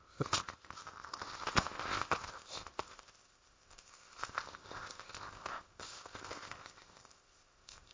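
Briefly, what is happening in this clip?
Fingers squishing, stretching and folding a bubbly, airy slime in a plastic tub, giving clusters of small crackles and pops with sticky tearing, in bursts broken by short pauses.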